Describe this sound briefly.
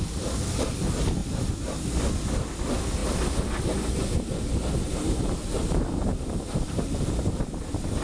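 Southern Railway Schools class 4-4-0 steam locomotive No. 30926 Repton working a train, heard from a carriage window: the beats of its three-cylinder exhaust come through over the steady rumble and clatter of the carriages on the rails.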